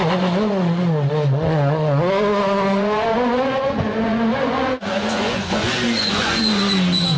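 Peugeot 306 rally car engines running hard at high revs through tight bends, the pitch dipping and climbing as the throttle is worked. After a sudden break about four and a half seconds in, a second car revs on, with a thin tyre squeal near the end.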